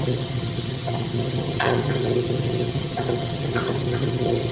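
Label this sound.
power screwdriver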